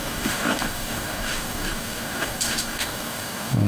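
Light scattered clicks and taps of a small screwdriver working mounting screws into a metal GPU waterblock. Near the end a man gives a short hummed "hmm".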